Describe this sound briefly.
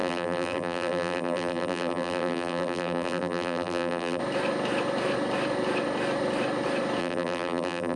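Vertical milling machine running, its spinning end mill cutting the ends of a stack of 6 mm flat bars: a steady machine tone with an even, rapid pulsing of the cutter over it.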